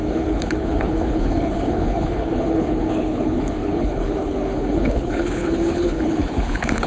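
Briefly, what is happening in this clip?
Wind rumbling on the microphone of a moving bicycle ride, with car traffic passing on the road and scattered sharp clicks.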